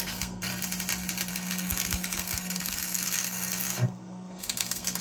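Stick welding arc crackling and sputtering as angle-iron grate supports are tack welded to the steel wall of a smoker's cooking chamber, over a steady low hum. The arc breaks off about three and a half seconds in and strikes again a moment later.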